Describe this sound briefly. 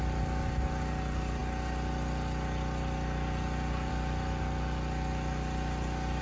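A steady mechanical hum, like an engine or motor running at idle.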